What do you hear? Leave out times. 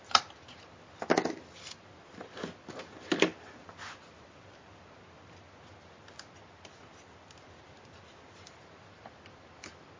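Irregular small clicks and taps of plastic and metal parts inside an opened laptop being handled, unclipped and set down, a dozen or so sharper clicks among softer rustles.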